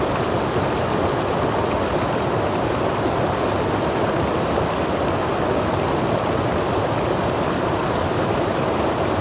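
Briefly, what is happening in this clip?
Creek water tumbling over rocks in a small cascade into a pool: a steady, unbroken rush.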